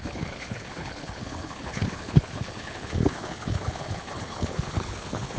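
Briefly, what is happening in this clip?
Small woodland waterfall trickling and splashing steadily into a shallow stream pool, a constant hiss.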